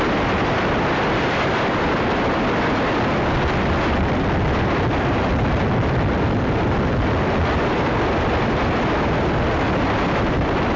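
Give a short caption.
Loud, steady wind rush on the microphone of a Honda motorcycle riding at speed, with the motorcycle's running and road noise underneath.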